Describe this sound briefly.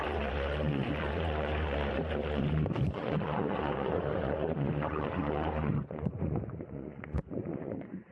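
Underwater sound from a camera held below the surface beside a moving motorboat: a dense rush of water over a steady low hum of the boat's motor and propeller.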